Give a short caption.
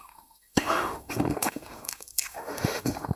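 Close-miked eating: a man chewing and smacking his lips on soft, pressure-cooked buffalo leg meat and rice. Many short wet clicks are broken by occasional crunchy bites.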